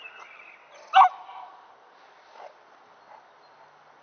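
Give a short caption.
Cavalier King Charles spaniel barking.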